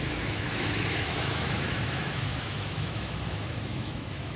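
Steady low hum of a vehicle engine running, with road noise that swells slightly about a second in.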